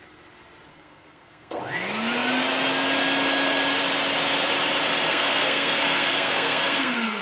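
Bucket Head wet/dry vacuum powerhead on a 5-gallon bucket switched on for a short test run, drawing air through a cyclone dust collector. About one and a half seconds in its motor spins up with a rising whine and runs steadily for about five seconds. Near the end it is switched off and winds down with a falling whine.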